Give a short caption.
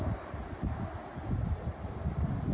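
Wind rumbling on the microphone, with a few sharp thuds from a basketball in play.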